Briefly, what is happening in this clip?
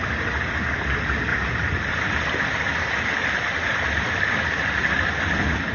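Steady rain falling in a thunderstorm, a constant hiss over a low rumble that rises and falls.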